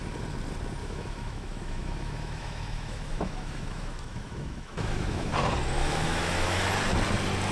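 Two-door Ford Bronco's engine running at low revs, then revving up louder about four and a half seconds in as it pushes through deep snow, with a hiss of the tyres churning snow.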